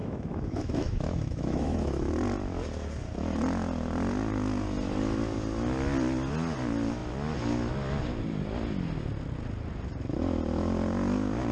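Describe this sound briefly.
Motocross bike engine heard close up from the bike itself, revving hard and falling away again and again as the rider accelerates, shifts and rolls off around the dirt track.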